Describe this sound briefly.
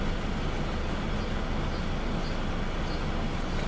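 Toyota Hilux pickup's engine and tyre noise heard from inside the cab while driving: a steady low rumble.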